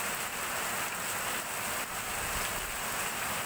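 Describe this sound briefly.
Heavy rain falling steadily on a corrugated roof and pouring off its edge in streams.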